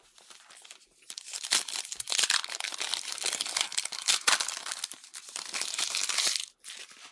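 A trading-card pack's wrapper crinkling and tearing as it is ripped open by hand: a dense crackle that starts about a second in and stops near the end.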